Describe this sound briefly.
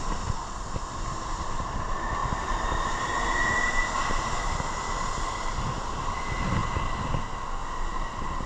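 Motorcycle on the move: a steady engine drone under continuous road and wind noise.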